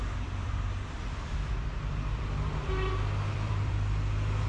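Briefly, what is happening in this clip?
Street traffic rumbling steadily.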